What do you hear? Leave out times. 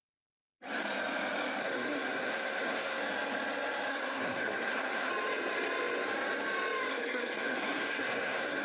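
Electric router running at full speed and cutting into a wooden block.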